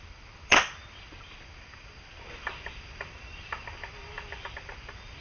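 PCP bullpup air rifle firing once about half a second in: a single sharp crack with a short ring. A run of faint clicks and rustles follows a couple of seconds later.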